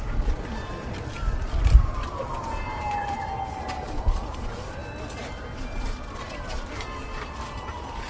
The carillion of the Saint Peter and Pavel Catedral at Vysehrad.
12 March 2011